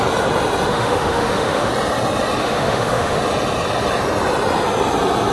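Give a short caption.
Butane torch flame blowing steadily against a wooden rifle stock, charring the wood.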